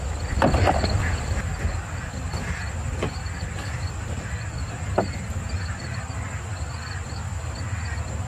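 Squash vines and leaves rustling as they are handled, with a few sharp clicks or snaps, the loudest about half a second in. Behind it insects keep up a faint, steady chirping.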